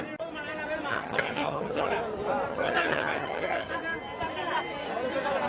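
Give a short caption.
Several men talking over one another in close, busy chatter, with a couple of short sharp knocks.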